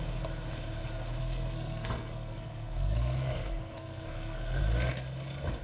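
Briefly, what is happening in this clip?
Jeep Cherokee XJ's 4.0 L straight-six engine running at low revs while rock crawling, with several blips of throttle that rise and fall in pitch. Now and then there are sharp knocks.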